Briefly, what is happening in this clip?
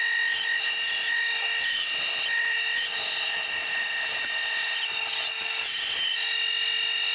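Bandsaw running and cutting MDF: a steady motor and blade hum with a rasping, scraping sound as the board is fed through the blade.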